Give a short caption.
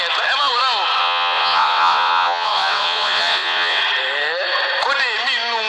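A voice talking steadily, with a thin, radio-like sound.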